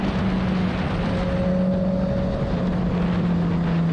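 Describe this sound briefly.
Honda CB650R's inline-four engine running at a steady highway cruise, heard from the rider's seat over a constant rush of wind and road noise, its note drifting slightly in pitch.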